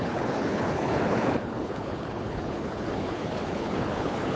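Ocean surf breaking and washing up a sandy beach, a steady wash of noise with wind on the microphone. The sound turns duller about one and a half seconds in.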